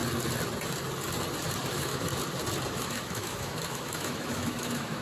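Lionel O gauge model train running on three-rail tubular track: a steady rolling rumble and motor whir as a steam locomotive and its lighted passenger cars pass close by.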